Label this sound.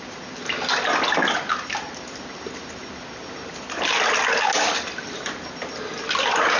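water splashing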